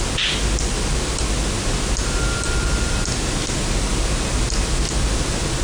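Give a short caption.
Computer mouse button clicking, about ten short sharp clicks at uneven intervals, over a steady low hum.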